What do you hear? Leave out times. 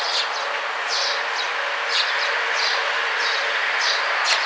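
Single diesel railcar approaching slowly, its engine a steady wash of noise under outdoor ambience.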